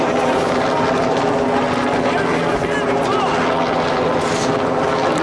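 Helicopter hovering overhead, a steady, unchanging hum over the scattered voices of a crowd.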